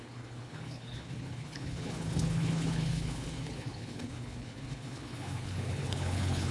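A motor vehicle engine running with a low hum, growing louder about two seconds in, easing off, then swelling again near the end. A few faint clicks sit on top.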